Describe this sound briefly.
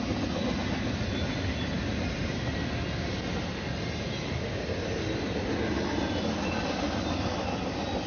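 Double-stack intermodal freight train passing close by: a steady, continuous noise of the cars' wheels running on the rails.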